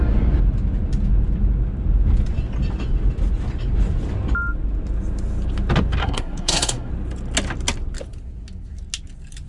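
Motorhome running on the road, a steady low rumble that fades down over the last few seconds, with scattered clicks and rattles and one short beep a little before halfway.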